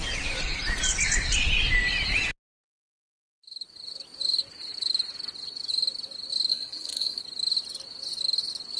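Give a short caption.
Garden ambience of birds chirping, growing louder.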